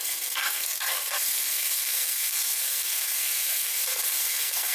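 Minced garlic sizzling in hot olive oil in a nonstick frying pan, a steady high hiss, with a few clicks of a spoon against the pan in the first second and a half.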